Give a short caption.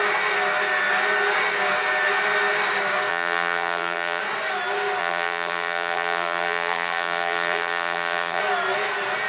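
Karaca Mastermaid Chef Pro 1750 W stand mixer running, its dough hook kneading mantı dough in the steel bowl.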